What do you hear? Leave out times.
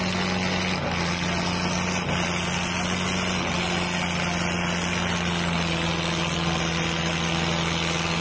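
Diesel tractor engine running steadily, its pitch stepping slightly up and down a few times.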